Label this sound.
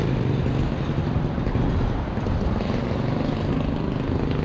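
vehicle horn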